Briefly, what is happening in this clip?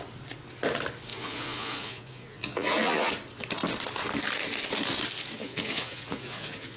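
A sealed trading-card box being unwrapped and opened by hand: plastic wrap tearing and crinkling, cardboard and a metal tin being handled, and a small blade cutting at the pack, heard as a string of short rustling bursts and clicks.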